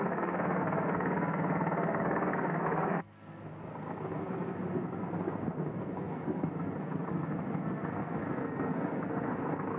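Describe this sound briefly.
Scania truck's diesel engine running steadily with an even hum.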